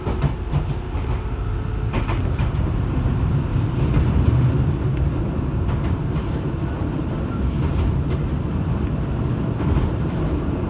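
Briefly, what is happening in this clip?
Inside a JR 205-series electric commuter train running along the line: a steady rumble of wheels and motors with frequent clicks over the rail joints.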